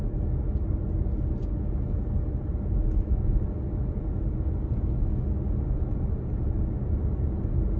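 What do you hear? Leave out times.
A car driving on city streets.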